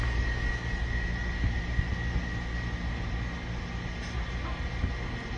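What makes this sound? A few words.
rumble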